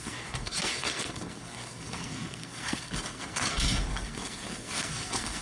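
Scattered light clicks and knocks, then a heavier thump about three and a half seconds in, as a hotel room door is opened.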